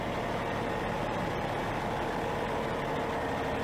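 The coach's 600 hp Cummins ISX15 diesel engine idling steadily.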